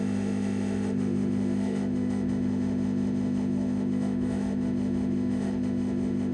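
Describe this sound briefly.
Neuberger RPM370 tube tester humming steadily under heavy load, a sign that current is flowing through the PL519 power pentode under test.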